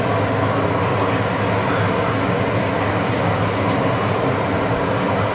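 Steady mechanical hum: a rushing noise over a low drone, unchanging in level.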